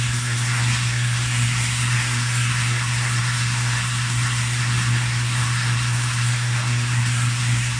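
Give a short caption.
Chopped bottle gourd and ground pork sizzling steadily in a frying pan while being stirred with a spatula, over a constant low hum.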